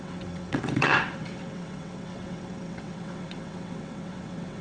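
A cutting tool snipping a small piece, about a millimetre, off the end of a 5.8 GHz stick antenna's wire element to tune it. There is one sharp snip about a second in, with a lighter click just before it, over a faint steady hum.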